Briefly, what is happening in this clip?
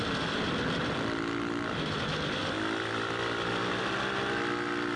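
Motorcycle engine under way, repeatedly rising in pitch as it accelerates through the gears and dropping back between shifts, over steady wind rush at the helmet.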